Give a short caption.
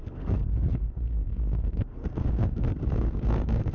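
A vehicle's loud low rumble, heavily buffeted by wind on the microphone, with irregular gusting crackle.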